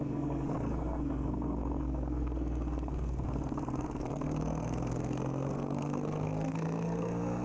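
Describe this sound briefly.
1975 Kawasaki KZ400 parallel-twin motorcycle engine, heard from the rider's seat with wind noise.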